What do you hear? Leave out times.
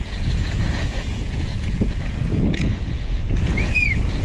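Wind rushing over the rider-carried action camera's microphone as a downhill mountain bike runs at speed down a dirt track, mixed with tyre and bike noise over the rough ground.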